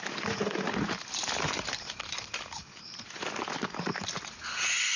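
Leopard clawing and biting at the dry wood around a tree hollow, trying to widen the entrance: scattered scrapes, cracks and clicks. Near the end a loud, steady hiss starts.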